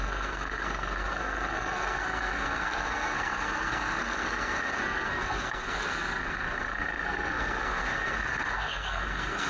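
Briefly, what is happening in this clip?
Go-kart engine heard on board, running hard with its pitch rising along the straights and dropping back sharply at each corner, several times.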